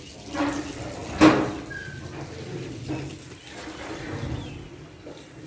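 Water running from outdoor ablution taps, with a brief sharp sound about a second in.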